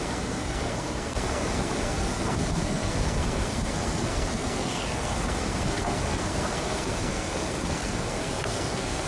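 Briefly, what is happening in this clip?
Wind buffeting the microphone over choppy water, with waves lapping.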